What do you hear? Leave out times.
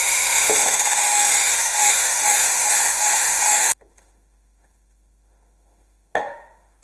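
Electric hand mixer with a single whisk attachment running steadily, beating thin crepe batter in a stainless steel bowl.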